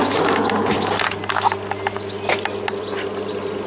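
A steady low buzzing hum with a few light clicks and taps.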